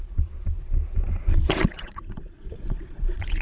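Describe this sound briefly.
Wind rumbling on the microphone and water sloshing.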